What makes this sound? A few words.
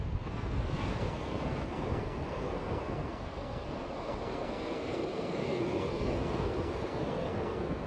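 ocean waves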